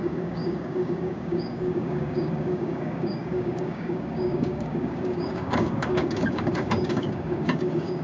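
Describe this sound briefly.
Small homemade car rolling over a gravel road.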